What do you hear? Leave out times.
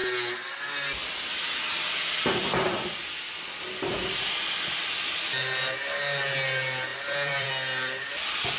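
Angle grinder with a thin cut-off disc cutting through sheet steel. The motor's whine wavers and dips as the disc bites and is eased off, over a steady hiss of the cut.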